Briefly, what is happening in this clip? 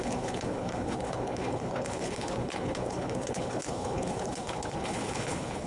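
Inside the cabin of a moving SsangYong All New Rexton: a low, steady engine and road hum, with scattered, irregular sharp ticks of rain striking the car.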